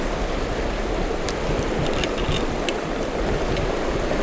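Shallow, stony mountain river flowing steadily with a constant rush of water, and a few light clicks.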